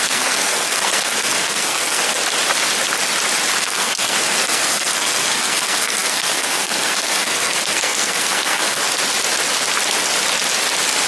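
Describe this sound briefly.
Steady rain falling on forest leaves: an even hiss with many separate drops ticking through it.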